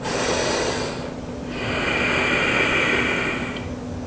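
A woman's two audible breaths, close to the microphone: a short one, then a longer one of about two seconds.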